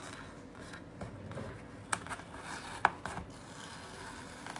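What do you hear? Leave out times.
Masking tape being peeled off the edges of a watercolour sheet, with paper rubbing and rustling as it is handled. There are irregular sharper crackles.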